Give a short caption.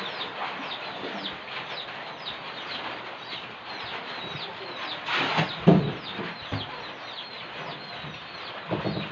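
Birds chirping steadily, with scattered knocks and thuds of plastic jerrycans being handled.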